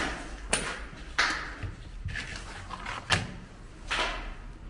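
Footsteps crunching on a debris-strewn floor: seven sharp steps at an even walking pace, roughly one a second.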